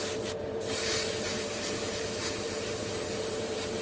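Airbrush hissing as it sprays thinned paint in light passes, the trigger let go briefly about half a second in and again near the end. A steady mechanical hum runs underneath.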